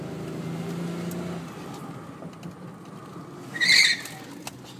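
Car engine running with a steady hum and road noise, heard from inside the car, with a short, loud tire squeal about four seconds in.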